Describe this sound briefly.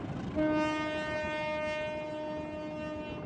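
Diesel locomotive horn over the running train.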